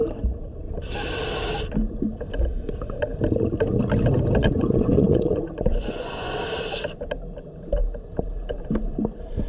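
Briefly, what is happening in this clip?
Scuba diver breathing through a regulator underwater.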